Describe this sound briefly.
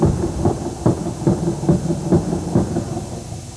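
Drumsticks striking a drum in an uneven, unaccompanied beat.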